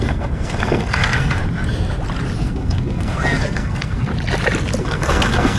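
Wind rumbling on the microphone over water lapping against a kayak's hull, with scattered small clicks and knocks throughout.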